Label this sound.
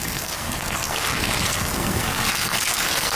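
river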